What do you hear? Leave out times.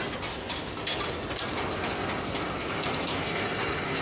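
A hand-pulled river cable ferry crossing. The pontoon makes a steady rumbling noise, and the steel guide cable and its fittings give frequent sharp clicks and rattles.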